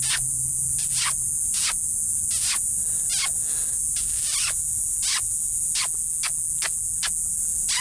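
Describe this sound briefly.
Insect buzzing.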